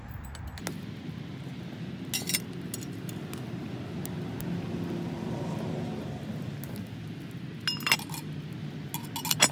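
Wood campfire burning with a steady rush and small crackles. A few sharp metallic clinks ring out: one about two seconds in and two more near the end.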